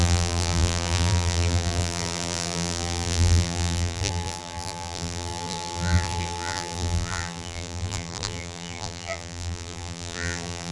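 Parrots chirping: short calls in quick pairs, repeated several times, over a low rumble. A few sharp clicks come about two-thirds of the way in.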